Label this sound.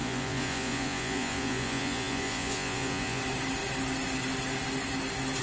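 freight train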